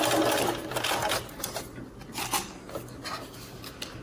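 Domestic sewing machine stitching rickrack trim onto a cloth diaper in a fast run of needle strokes for about the first second and a half. It then dies down to a few faint, sparse clicks.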